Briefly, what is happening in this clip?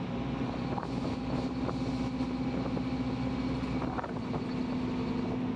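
Scania OmniCity single-deck bus under way, heard from inside the saloon: its diesel engine running with the whine of the ZF automatic gearbox, several steady pitched notes that shift as it drives.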